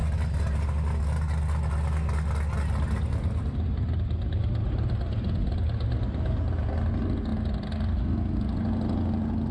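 A car engine running, a steady low sound.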